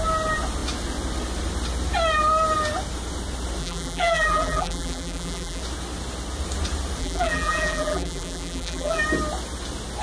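A cat meowing faintly, five short meows every two to three seconds, each sliding slightly in pitch.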